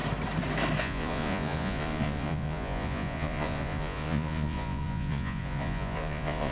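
Passenger train running away down the track: the steady sound of its coach wheels on the rails.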